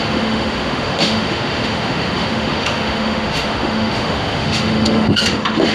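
Footsteps on a concrete walkway, a few soft taps spaced about a second apart, then a metal-framed glass entrance door pushed open about five seconds in: a loud clack of the push bar and latch followed by a couple of knocks as it swings. A steady hiss and low hum lie underneath.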